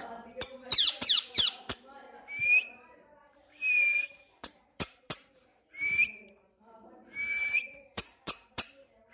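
Indian ringneck parrot calling in short whistled notes, roughly one every second and a half, after a burst of high chattering calls about a second in, with sharp clicks scattered between.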